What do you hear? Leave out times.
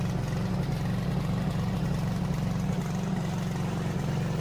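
Small gasoline engine of a remote-control crawler mower running steadily after an electric start.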